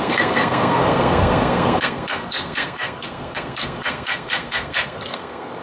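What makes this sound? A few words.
hammer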